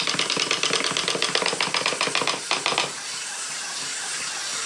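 Fast, even rattling clicks, about eight a second, that stop about three seconds in, followed by a steady hiss.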